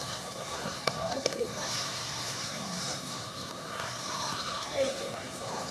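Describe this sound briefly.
A styrofoam cup being pressed down into a plastic tub of acetone as it dissolves, with light sloshing of the liquid and a soft hiss and rustle from the foam.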